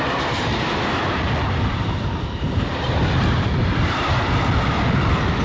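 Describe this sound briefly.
Passenger train passing close by.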